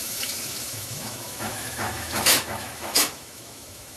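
Garlic frying in hot oil in a pot, a steady sizzling hiss. A spoon stirs it, with a few scraping strokes against the pot, the two loudest about two and a half and three seconds in.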